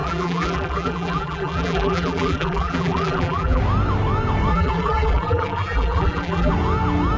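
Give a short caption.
Police car siren in a rapid yelp.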